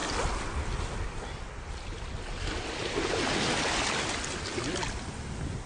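Small sea waves washing over shallow water and wet sand, one wave swelling in and breaking around the feet about three seconds in, with wind buffeting the microphone.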